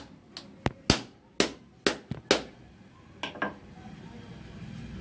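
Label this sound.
rolling pin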